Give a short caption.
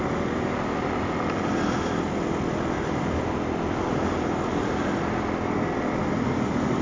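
Yamaha TW200's single-cylinder engine heard from the rider's seat, running steadily at low speed.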